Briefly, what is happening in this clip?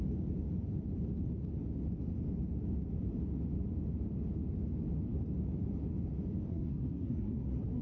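Cabin noise inside an Airbus A320 climbing out after takeoff: a loud, steady, deep rumble of engines and airflow that holds level throughout.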